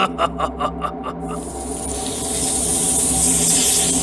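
A laughing voice: a run of about nine quick "ha" pulses that fade out over roughly two seconds, followed by a steady hiss.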